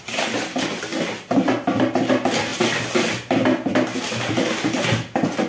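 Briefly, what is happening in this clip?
Red plastic flour sifter being worked over a plastic mixing bowl: a long, rapid, continuous rattling and scraping as the flour is sifted.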